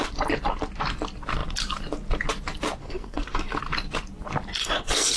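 Close-miked chewing of pork skin rolls, with many quick mouth clicks, and a louder hissing bite into another piece near the end.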